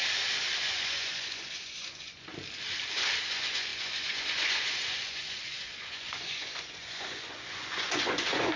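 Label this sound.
pouring rice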